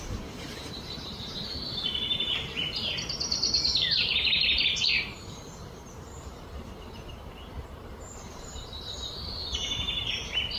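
A bird singing: a run of rapid high chirps about two to five seconds in, then a softer, shorter run near the end, over steady low outdoor background noise.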